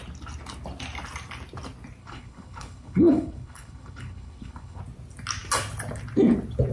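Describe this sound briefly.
Close-miked mouth sounds of drinking soda: soft wet clicks and swallows.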